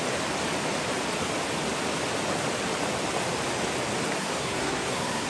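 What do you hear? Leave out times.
Rushing river water pouring over rocks in shallow rapids, a steady, even rush.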